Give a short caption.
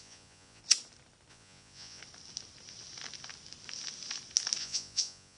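A lighter lighting a smoke held at the lips: sharp clicks.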